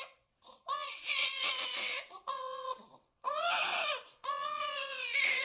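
An infant crying: a string of loud, pitched wails, each about a second long, with short gaps between them.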